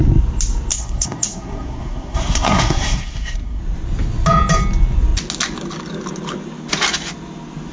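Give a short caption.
Kitchen cooking sounds: scattered knocks, taps and clinks of cookware on a gas stove, including eggs cracked against a cast-iron skillet.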